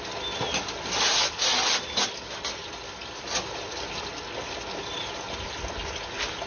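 A metal shovel scrapes and scoops burning coals out of a steel fire-pit bowl, with a couple of loud scrapes about a second in and scattered clinks and crackles after. Birds chirp briefly now and then.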